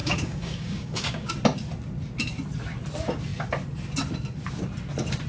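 Scattered clinks and knocks of small objects being handled, at irregular intervals over a steady low hum.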